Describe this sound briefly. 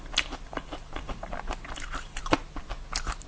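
Close-miked biting and chewing of frozen pink-coated dessert cubes: crisp, irregular crunches and crackles throughout as the coating and icy inside break between the teeth.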